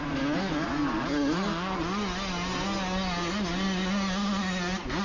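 Two-stroke motocross bike engine running loud and close, its pitch holding fairly steady with small wavers as the throttle is worked.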